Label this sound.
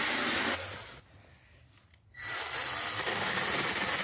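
chainsaw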